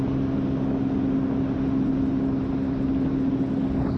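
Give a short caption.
Jet ski engine running at a steady speed while cruising, a constant hum with a few steady tones over a rushing haze.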